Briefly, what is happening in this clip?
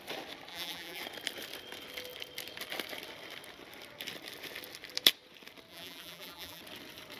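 Plastic packet of puffed rice crinkling and rustling as it is handled.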